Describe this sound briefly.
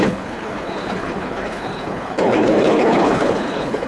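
Corrugated sheet-metal garage door banged with a hand.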